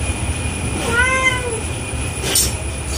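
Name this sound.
cat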